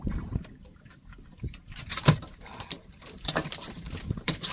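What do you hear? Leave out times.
Water lapping at a small wooden fishing boat's hull, with several sharp knocks and clatter of fishing gear against the boat as a longline is hauled in by hand.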